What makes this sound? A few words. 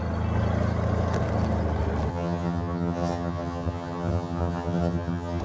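truck engine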